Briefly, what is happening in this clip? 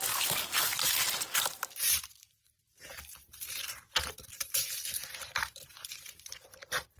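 Hands breaking and squeezing crunchy slimes.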